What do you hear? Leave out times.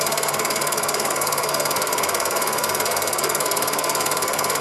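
Cine film projector running: a steady mechanical whirr and rapid clatter of the motor and film transport, even and unchanging throughout.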